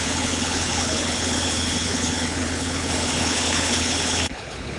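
City street ambience dominated by a steady low machine hum. The hum cuts off abruptly about four and a half seconds in, giving way to quieter street noise.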